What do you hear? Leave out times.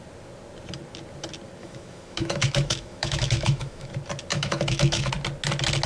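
Typing on a computer keyboard in two quick runs of keystrokes.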